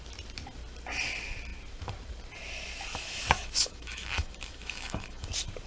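Hard plastic parts of an action figure being handled: scattered clicks and taps with short stretches of rubbing and scraping as a swappable plastic hand is forced onto its wrist peg, over a low steady hum.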